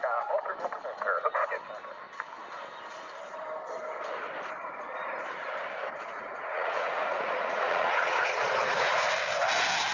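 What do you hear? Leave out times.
Twin F414 turbofan engines of an F/A-18F Super Hornet at full afterburner as the jet passes low and climbs away.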